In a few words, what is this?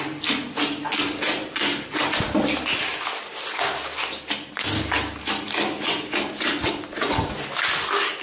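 slime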